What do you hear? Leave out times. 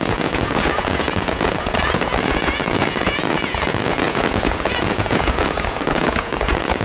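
A dense, continuous barrage of aerial firework shells bursting one over another in a wide starmine finale.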